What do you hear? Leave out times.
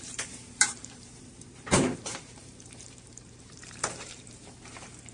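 A fork stirring spaghetti and ground-beef sauce in a metal pot, with scattered clicks and scrapes of the fork against the pot.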